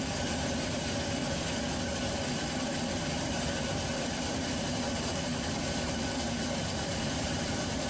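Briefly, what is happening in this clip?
Sawmill band saw headrig running with a steady, even machine drone and whine that does not change, the log on its carriage not yet in the blade.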